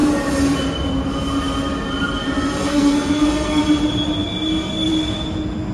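New York City subway train running through an underground station: a low rumble of wheels on rail with several thin, wavering wheel squeals, and a steady lower tone that fades out near the end.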